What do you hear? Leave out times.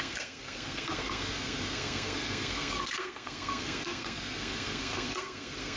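Thick, frothy milkshake being poured from a bottle into glass tumblers, with a few sharp clicks along the way.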